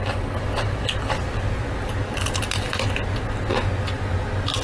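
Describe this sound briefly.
Close-miked crunching and chewing of a crisp raw vegetable.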